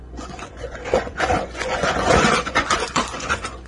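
Plastic packaging bags crinkling and rustling as they are handled and set on a stone counter, with a few sharp clicks and taps about halfway through.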